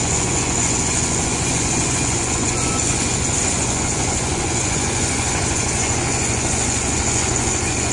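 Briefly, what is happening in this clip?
Engine of a trailer-mounted concrete mixer with lift hoist, running steadily at an even speed.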